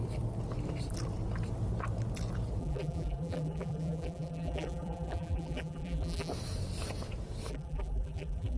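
Close-up chewing and biting of a chaffle breakfast sandwich, with many small wet mouth clicks throughout. A low steady hum sits underneath and fades about halfway through, and a brief hiss comes about six seconds in.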